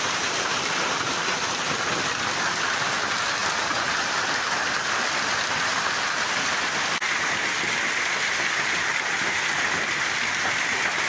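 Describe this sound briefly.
Heavy hail with rain falling: a dense, steady clatter of hailstones striking the ground and parked vehicles.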